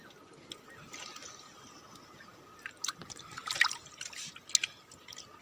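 Shallow seawater in a reef tide pool trickling and dripping around rocks, with a few short, sharp splashes about three and a half to four and a half seconds in.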